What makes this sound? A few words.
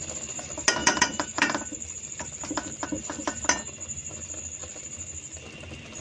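spoon stirring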